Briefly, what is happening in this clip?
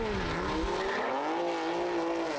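Drag-race cars launching and accelerating hard down the strip, several runs cut back to back: engines revving, pitch climbing and falling back again and again. In the last run a thin high whine rises along with the engine.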